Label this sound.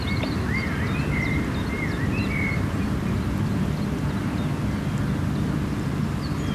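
outdoor ambience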